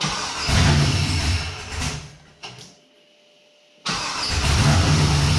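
LQ4 6.0-litre V8 on its first fire-up: it catches about a third of half a second in, runs for about two seconds and dies away, then fires again about three and a half seconds in and keeps running loudly.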